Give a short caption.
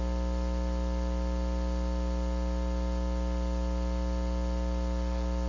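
Steady electrical mains hum with a faint hiss on the audio feed, unchanging and with no other sound.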